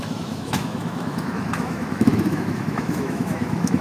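An engine running with a rapid, even low pulse, getting louder about halfway through, under voices in the background. A few sharp clicks in the first half.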